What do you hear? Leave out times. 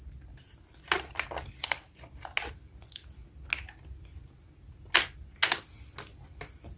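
A person chewing food, with irregular small clicks and scrapes of a plastic fork and spoon against a plastic takeaway container, over a low steady hum.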